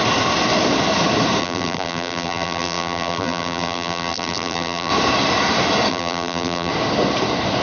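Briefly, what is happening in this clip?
Running noise of a JR 205 series commuter train heard from inside the carriage: a steady rumble of wheels on rail with a faint steady whine, and a few sharp clicks scattered through it.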